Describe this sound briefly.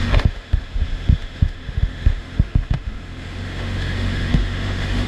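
Polaris ATV engine revving while stuck in thick mud and being towed out.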